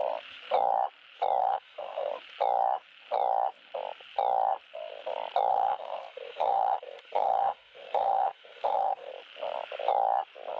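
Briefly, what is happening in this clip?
Truncate-snouted burrowing frog (Glyphoglossus molossus) giving its mating call.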